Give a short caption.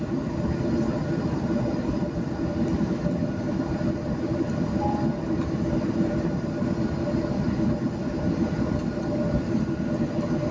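Boeing 737-700's CFM56 jet engines running steadily at low thrust, heard inside the cabin beside the engine: a constant hum of several steady tones over a deep rumble as the airliner rolls along the taxiway.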